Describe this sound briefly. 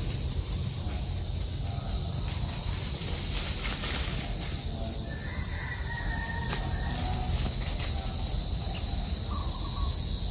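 Steady high-pitched drone of insects, such as cicadas or crickets, with a few faint bird calls that come and go.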